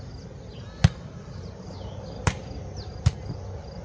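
A beach volleyball being struck by hand in play: three sharp hits, about a second in, at two and a half seconds and a little after three seconds, with faint high chirps in the background.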